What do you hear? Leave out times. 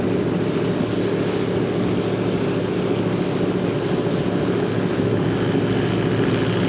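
Zenair CH-701 floatplane's engine and propeller running with a steady drone as it flies low over the water.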